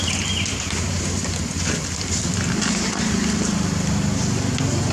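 A steady low engine-like hum with a few sharp clicks about one, three and nearly five seconds in.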